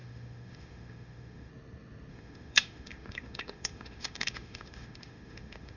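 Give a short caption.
Chewing a small Teddy Pop candy close to the microphone.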